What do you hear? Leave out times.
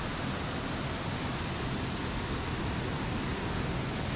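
Steady rushing noise of ocean surf mixed with wind, with no breaks or distinct events.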